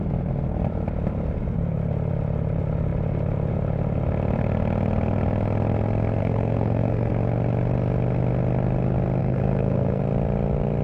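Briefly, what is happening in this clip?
Harley-Davidson V-twin motorcycle engine running under way, heard from the rider's seat.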